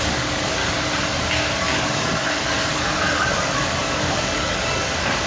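Steady mechanical noise of a CNC nesting router at work: its spindle and dust extraction running, with a low steady hum underneath.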